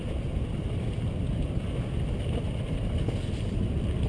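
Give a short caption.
Wind buffeting the microphone and bicycle tyres rumbling over a dirt trail at speed, with a few faint clicks and rattles.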